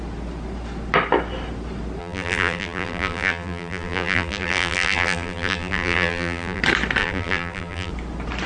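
A plastic bag of shredded pizza cheese crinkling as it is handled and shaken out, cheese dropping into a hollowed squash, in irregular bursts. A single sharp knock comes about half a second in.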